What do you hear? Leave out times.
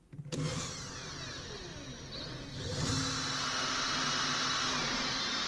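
Ryobi cordless drill boring a dowel pinhole into a block of wood.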